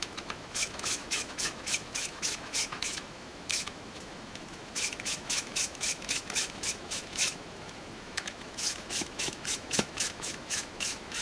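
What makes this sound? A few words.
ratchet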